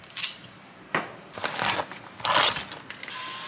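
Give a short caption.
Kitchen scissors snipping kimchi in a glass bowl: a quick run of sharp snips.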